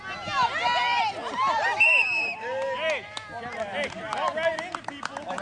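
Players and spectators shouting and calling out over each other during a flag football play. A referee's whistle blows once, for about half a second, a little over one and a half seconds in, ending the play.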